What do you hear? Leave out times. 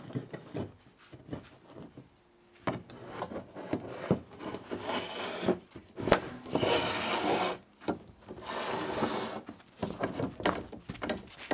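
Wooden tripod leg parts and their metal clamp fittings and plastic knobs being handled and fitted together on a wooden workbench.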